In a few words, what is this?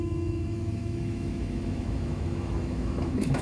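crossing barrier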